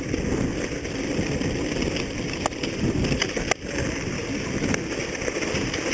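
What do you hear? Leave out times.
Heavy wind buffeting on the camera microphone, a continuous low rumble that swells and eases, with a couple of sharp knocks.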